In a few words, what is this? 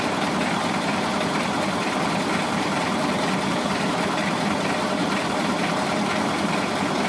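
truck engine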